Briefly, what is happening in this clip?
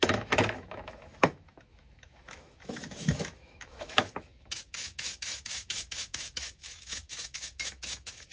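Plastic-bristle brush scrubbing an oil burner's electrode and nozzle assembly wet with choke cleaner.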